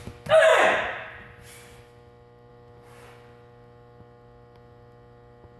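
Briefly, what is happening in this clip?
Karate kata on a matted dojo floor.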